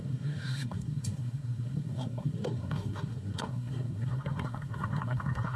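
A T10 Torx screwdriver driving small screws into an espresso machine's plastic top housing: scattered light clicks and taps, with a faint rasp of the screw turning near the end, over a steady low hum.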